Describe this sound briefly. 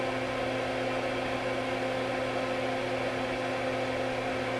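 Solder fume extractor fan running at a steady, constant pitch: a hum of a few held tones over an even rush of air.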